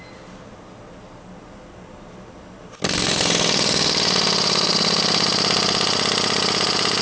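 Snap-On PH3050B .401-shank pneumatic air hammer starting about three seconds in and running a fast, even hammering against a steel test fixture, its trigger feathered so the hits build up in force.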